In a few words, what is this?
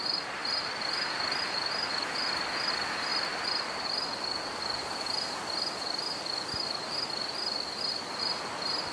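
ambient background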